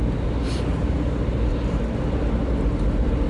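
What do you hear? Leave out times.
Engine and road noise inside a moving van's cabin.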